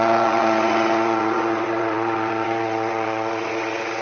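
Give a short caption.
Small engine of a Sanyang-type two-person tea plucking machine running steadily while the machine is worked along the tops of tea bushes.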